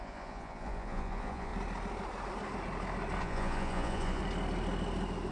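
Tatra 815 trial truck's diesel engine running at close range, a steady low drone that grows louder about a second in and again around the middle.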